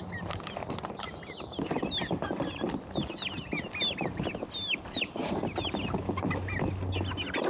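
A group of young chickens in a wire crate cheeping over and over, many short falling peeps. Knocks and rattles from handling the crate and fence come through, loudest near the end.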